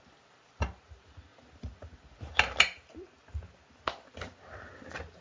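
Kitchen knife clicking and tapping on a glass cutting board as green bell peppers are cut and cored. There are a few separate sharp clicks, with a quick cluster of them about halfway through.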